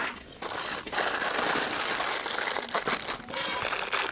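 Plastic Maggi noodle packet crinkling and rustling as it is torn open and crumpled by hand.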